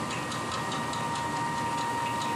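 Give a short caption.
A miniPelleter 18 pellet mill running steadily under load while pressing fish-feed pellets, its drive giving a steady high whine over a constant mechanical din. Many small clicks run through it as the pellets drop from the outlet chute onto the pile in a plastic bin.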